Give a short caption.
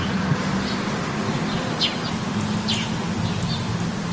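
Near-quiet garden ambience: scattered short, high bird chirps, about a dozen over the stretch, over a faint steady low hum.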